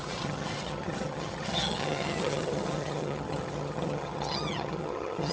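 Snowshoe Siamese mother cat purring in a steady rhythm while in labour, with two high-pitched, falling mews from a newborn kitten near the end.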